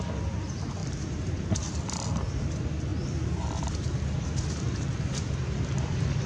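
Outdoor ambience: a steady low wind rumble on the microphone, with scattered light crackles of dry leaf litter and two brief faint squeaks about two and three and a half seconds in.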